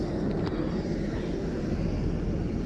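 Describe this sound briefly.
Steady rumble and whine of jet aircraft noise on an airport apron.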